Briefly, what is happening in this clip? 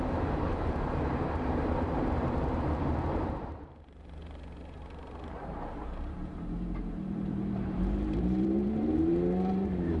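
Mazda MX-5 ND's four-cylinder engine heard right at the tailpipes of an Ulter-Sport stainless centre-exit sports exhaust with its electric bypass valve closed (the quiet mode), while driving.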